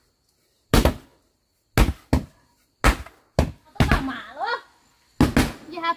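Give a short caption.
Wooden plank pounding loose earth to tamp it down along the base of a wall.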